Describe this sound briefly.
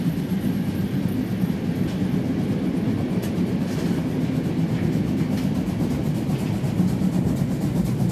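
Steam trains 50 3648 and 35 1097 working up a steep incline side by side: a steady rumble of locomotive and wheels on rail with the rush of steam, heard through an open carriage window.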